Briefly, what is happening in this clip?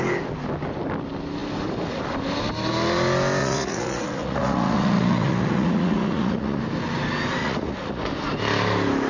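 V8 muscle car engines revving and accelerating, the engine pitch repeatedly climbing and dropping back as cars pull away and pass.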